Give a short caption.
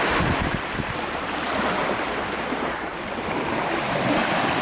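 Small sea waves breaking and washing up a sandy beach.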